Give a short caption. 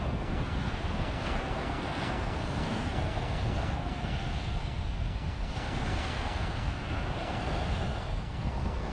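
Small ocean waves breaking and washing up a sandy beach in a steady surf, with wind buffeting the microphone.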